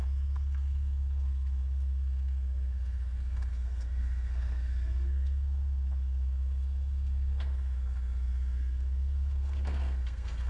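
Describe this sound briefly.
Jeep Wrangler engine running at a slow rock crawl, a steady low rumble with scattered knocks as the tyres and underbody meet rock.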